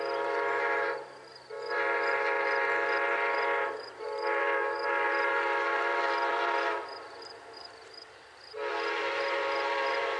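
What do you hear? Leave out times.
Amtrak GE P42DC diesel locomotive sounding its horn for a grade crossing: a series of long blasts with a few shorter breaks, over a crossing bell ringing steadily.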